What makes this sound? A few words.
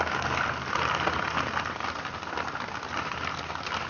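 outdoor ambience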